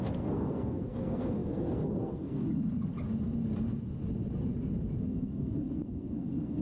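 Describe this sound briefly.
Truck engine and road noise heard from inside the cab, a loud steady drone.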